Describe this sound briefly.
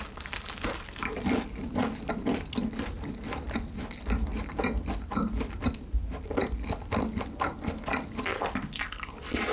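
Close-miked chewing of a cream-filled croissant: the flaky pastry crackles and crunches with wet mouth sounds between, and several louder crunching bites stand out along the way.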